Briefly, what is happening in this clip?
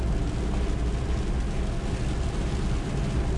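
Suzuki Eeco's 1.2-litre four-cylinder petrol engine running while the van drives, with road noise, a steady low drone whose pitch shifts now and then with engine speed.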